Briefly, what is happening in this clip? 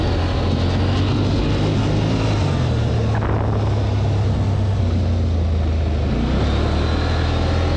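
Polaris ATV engine running while riding off-road, its pitch rising and falling repeatedly as the throttle opens and closes.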